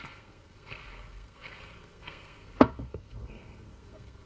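Hands handling the chainsaw's body and small parts at the output shaft, with soft rustling. One sharp click comes a little before three seconds in, followed by a few lighter clicks.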